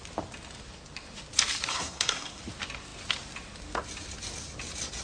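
Pen scratching on paper in a few short strokes as a signature is written, with a couple of soft knocks.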